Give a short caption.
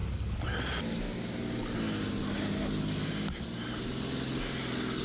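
Vehicle engine idling.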